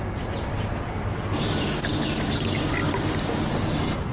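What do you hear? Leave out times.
Hot tea poured from a steel pan into small cups, a thin trickle of liquid, with a few light clicks of the utensils.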